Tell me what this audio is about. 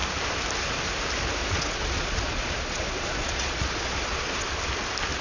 Sound effects > Natural elements and explosions
RAIN steady rain with dripping water on coy mat
Steady rain falling onto a metal roof with water dripping from overflowing gutters onto a coy mat